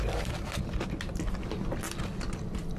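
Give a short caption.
Close-miked chewing and biting of a McDonald's Egg Bulgogi Burger, with its paper wrapper crinkling in the hands.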